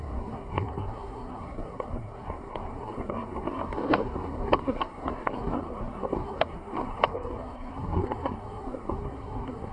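Mountain bike rolling over a bumpy grass trail: scattered sharp clicks and rattles from the bike, thickest from about three and a half to seven and a half seconds in, over a low rumble of tyre and wind noise.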